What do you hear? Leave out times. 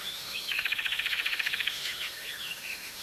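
Several wild songbirds singing together in a natural soundscape.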